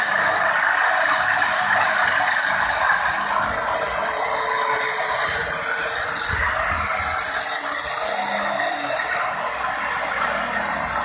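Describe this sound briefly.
Loud, steady machinery noise with no clear pitch.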